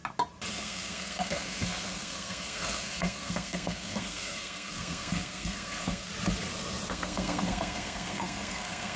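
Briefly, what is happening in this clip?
Diced meat and onion sizzling in hot oil in a stainless steel pot, stirred with a wooden spoon that clicks against the pot. It starts with a few clacks as the food goes in.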